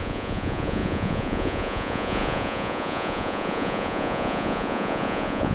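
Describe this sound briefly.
Ocean surf breaking and washing on a beach in continuous swells, with wind buffeting the microphone in irregular low rumbling gusts.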